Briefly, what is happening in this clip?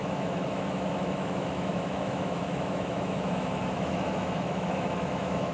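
SK07 long-arm excavator's diesel engine running steadily while the arm and bucket work.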